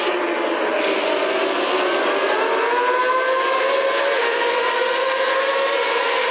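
A pack of Moto2 racing motorcycles passing together, their four-cylinder engines rising in pitch as they accelerate out of a bend about one and a half seconds in, then holding a high, steady note as they run down the straight.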